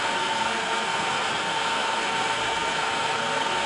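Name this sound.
lathe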